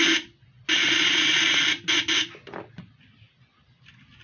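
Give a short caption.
Homemade battery-powered fish shocker running, its contact-point (platino) interrupter chattering into a loud harsh buzz over a steady hum. It is switched on in bursts.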